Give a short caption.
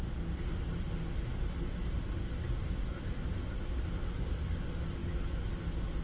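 Steady low rumble inside the cockpit of a Boeing 787 as it taxis.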